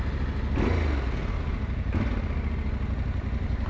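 Yamaha Ténéré 700 parallel-twin engine running with the bike standing still, with two short swells in engine sound about a second and one and a half seconds in.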